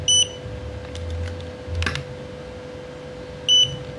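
Godox V850 II speedlite firing at full power: a short high beep near the start, a sharp click of the flash firing about two seconds in, then another beep and another click near the end. Each beep comes about a second and a half after a shot and signals that the flash has recharged and is ready, with no drop in power after its repair.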